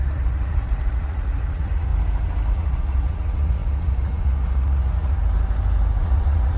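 KamAZ-44108 truck's YaMZ Euro-2 diesel engine idling steadily, a deep even rumble that grows a little louder in the second half.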